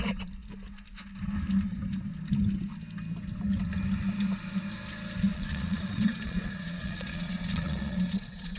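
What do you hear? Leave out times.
Underwater sound: water and air bubbles rushing and gurgling over a steady low hum. The rushing thins out abruptly late on.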